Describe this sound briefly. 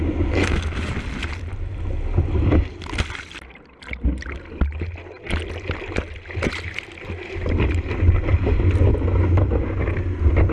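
Rushing wave water and spray against a camera on the nose of a surfboard while it rides a wave.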